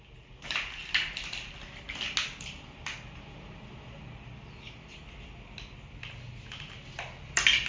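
Plastic fishing toys being handled: scattered light clicks and knocks, with a louder rustling clatter near the end, over a steady low hum.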